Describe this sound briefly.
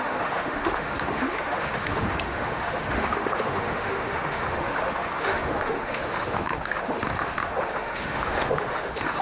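Shallow river running and gurgling over stones. Scattered clicks, knocks and splashes sound through it as someone wades over the stony riverbed.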